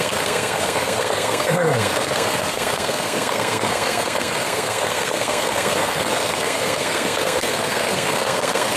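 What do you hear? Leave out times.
Fairly heavy rain falling steadily on the leaves and on the grass-and-leaf roof of a small shelter.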